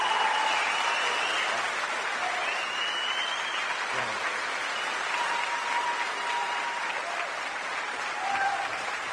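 Live audience applauding steadily after a stand-up comedian's punchline, easing slightly toward the end.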